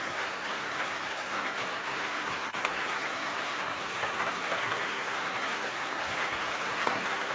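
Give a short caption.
A few rustles and sharp clicks of a plastic tent tarp being handled.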